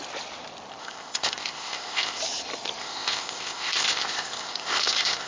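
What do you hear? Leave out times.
Irregular sharp knocks and clicks with rustling from a fishing pole and landing net being handled as a fish is netted and unhooked.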